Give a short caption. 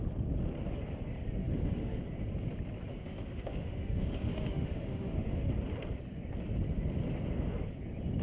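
Wind rushing over a helmet-mounted camera's microphone, mixed with mountain bike tyres rumbling over a dirt trail at speed.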